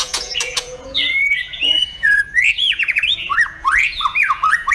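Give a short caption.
White-rumped shama (murai batu) singing loudly: a fast, varied run of whistled rising and falling phrases broken by harsh, rapid rattling notes, with only short pauses.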